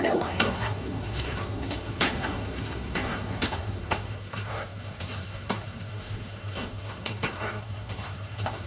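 Sliced onions sizzling in hot oil in a frying pan as they are sautéed to caramelize, stirred with a metal utensil that clicks and scrapes against the pan at irregular intervals.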